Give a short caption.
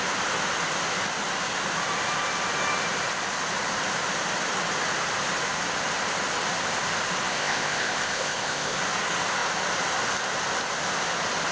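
Rain falling steadily, an even, unbroken hiss of rainfall.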